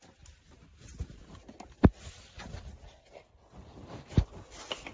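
Scattered knocks and rustling in a room, heard through a phone recording, with the sharpest thumps about two seconds in and again about four seconds in.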